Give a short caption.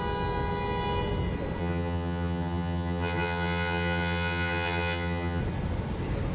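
Steady city traffic rumble.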